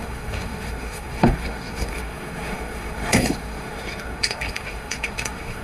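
Metal pliers working a hanger bolt into a wooden candlestick by hand: two sharp clicks about two seconds apart as the grip is reset, with a few fainter ticks later.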